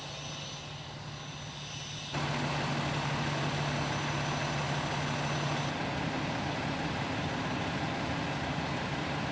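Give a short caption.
Engines running with a steady drone and a held hum.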